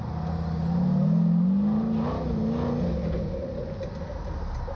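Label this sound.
buggy engine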